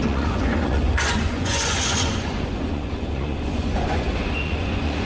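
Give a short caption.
Cargo-loading machinery running with a steady low rumble.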